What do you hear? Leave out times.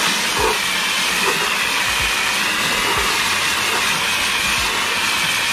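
Steady hiss of a water jet from a trigger spray wand hitting an alloy car wheel as it is rinsed.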